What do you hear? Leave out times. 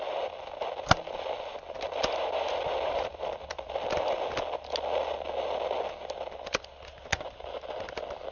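Old transistor radio static.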